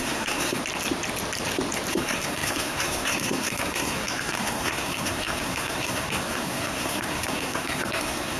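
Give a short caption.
Ragdoll cat eating crushed dry cat food softened with hot water from a stainless steel bowl: a steady run of quick, irregular chewing clicks and crunches.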